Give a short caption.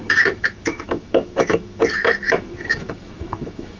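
Irregular light clicks and taps of an awl point picking at lint around the bobbin hook of a Bernina 1008 sewing machine.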